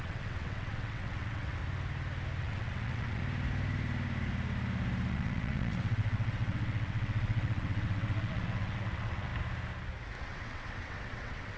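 Diesel engine of a mini wheel loader running under load while it shifts spilled gravel. Its note steps up about four seconds in, drops back a couple of seconds later, and the level eases off near the end.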